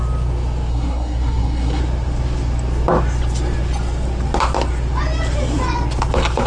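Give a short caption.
A few sharp clicks and knocks as a glass bowl and a small scale are handled and set down on the bench.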